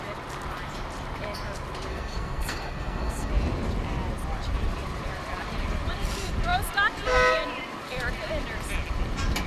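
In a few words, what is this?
scream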